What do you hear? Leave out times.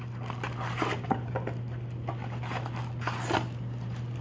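A cardboard trading-card blaster box is torn open and its foil-wrapped card packs handled, giving irregular crinkling, rustling and scraping with a few sharp clicks, the loudest about the first moment. A steady low hum runs underneath.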